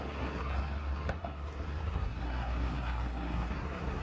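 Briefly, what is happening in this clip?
Samosas sizzling in a kadai of hot oil, heard over a steady low rumble.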